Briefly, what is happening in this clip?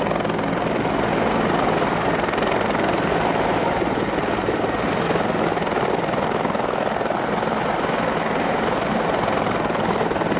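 Airbus H125 (AS350 B3e) helicopter, its single Arriel 2D turboshaft and rotor running steadily and evenly, without any rise or fall.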